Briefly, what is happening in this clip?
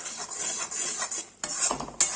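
Masala paste sizzling in hot mustard oil in a kadai, a steady hiss.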